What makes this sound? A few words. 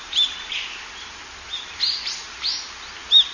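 bird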